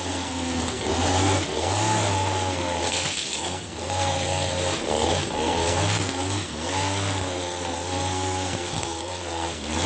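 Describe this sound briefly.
Husqvarna 542RBS backpack brush cutter's 42cc two-stroke engine running hard as its nylon line cuts through thick, tall grass, the engine pitch repeatedly dipping and rising as the line bites into the grass and frees up.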